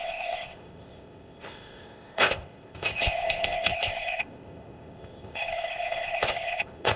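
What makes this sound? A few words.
telephone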